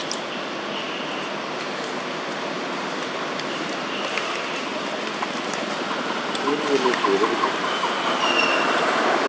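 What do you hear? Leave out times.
Steady outdoor background noise with a faint murmur of distant voices.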